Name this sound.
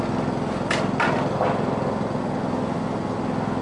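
hum and handling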